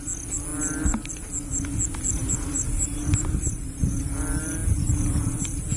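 Frogs calling in a night chorus: a steady low drone with louder croaks every second or two. High above it an insect chirps about four times a second, over a low rumble.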